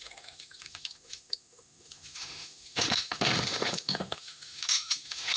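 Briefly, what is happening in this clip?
A knife knocking and cracking open the shells of giant land snails: clusters of sharp cracks and knocks, several in quick succession.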